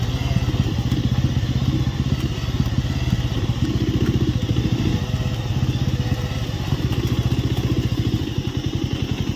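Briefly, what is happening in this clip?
Bajaj Avenger 220 Street's single-cylinder engine running as the bike rides over a rough dirt and gravel track.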